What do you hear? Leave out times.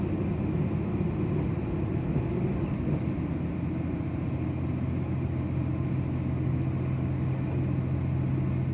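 Diesel-hydraulic KiHa 261 series express train running, heard from inside the passenger car: a steady low drone of the underfloor diesel engines and the running noise of the wheels.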